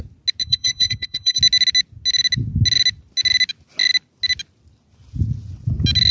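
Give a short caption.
Handheld metal-detector pinpointer beeping in the dig hole as it picks up metal: short beeps of one high pitch, in a fast run of pulses.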